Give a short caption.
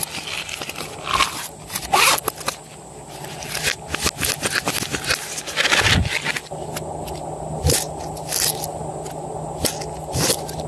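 Sticky slime being squeezed and pressed by hand, giving sharp clicks and crackles.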